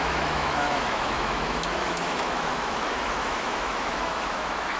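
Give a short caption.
Steady road traffic noise from cars passing on a city street.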